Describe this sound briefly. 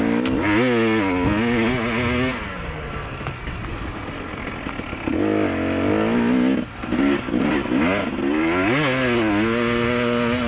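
KTM dirt bike's engine under way, revving up and falling back over and over as the rider works the throttle and gears, in about seven surges.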